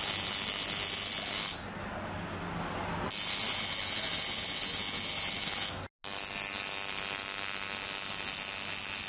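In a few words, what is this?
tattoo machine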